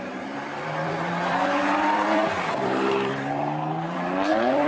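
BMW coupe's engine revving hard while its tyres squeal as the car slides through a turn. The engine note climbs, drops about two and a half seconds in, then climbs again.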